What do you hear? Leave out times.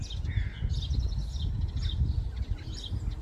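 Spring chorus of several songbirds singing: many quick high chirps and trills throughout.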